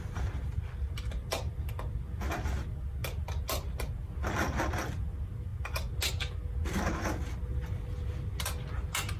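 Scattered light clicks and taps of small equipment being handled, a few at a time, over a low steady room hum.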